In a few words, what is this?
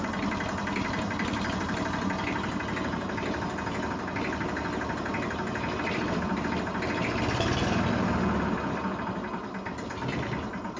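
tractor engine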